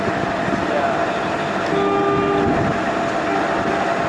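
Steady running noise of a train at a station, with one short train horn blast of under a second about two seconds in.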